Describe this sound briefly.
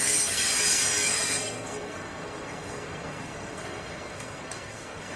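Freight train's double-stack well cars rolling past on a curve, a steady rumble of wheels on rail.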